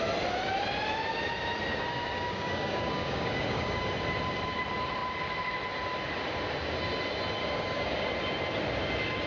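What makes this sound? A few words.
jet engine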